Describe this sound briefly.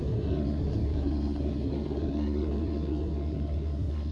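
A 2011 Peterbilt semi truck's diesel engine running steadily while hauling a load, heard from inside the cab.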